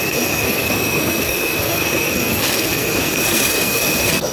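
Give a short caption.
Steady forest ambience: a constant high-pitched insect drone over an even rushing noise.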